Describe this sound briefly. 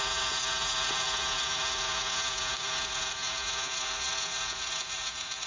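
AC TIG welding arc on aluminium, buzzing steadily at a fixed 125 amps from a trigger switch.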